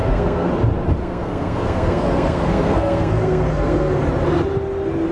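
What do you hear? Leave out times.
Düwag N8C tram's thyristor traction control and motors.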